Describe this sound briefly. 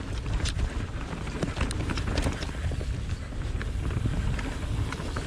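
Mountain bike riding fast down a dirt trail: tyres rolling over dirt and roots with the chain and frame rattling in many quick clacks, over a steady low wind rumble on the camera microphone.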